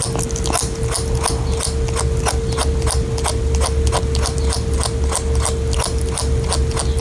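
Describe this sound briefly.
Ferret grinding and clicking its teeth, with its head in the kibble bowl.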